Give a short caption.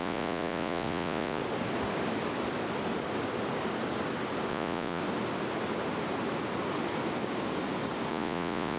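Waterfall and cascading stream: a steady, even rush of falling water.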